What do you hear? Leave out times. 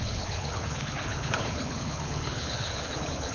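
Diesel locomotive engines running at a distance, a low steady hum that swells and eases, under a constant high-pitched hiss.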